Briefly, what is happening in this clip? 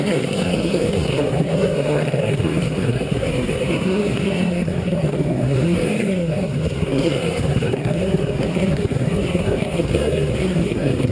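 Gas dirt bike engines revving and running close by on a muddy trail, rising and falling in pitch, over a heavy low rumble of wind and ride noise on a helmet camera.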